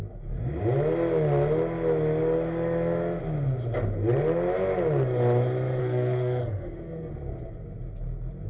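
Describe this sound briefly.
Turbocharged Ford Focus race car engine heard from inside the cabin, running with a failed turbo.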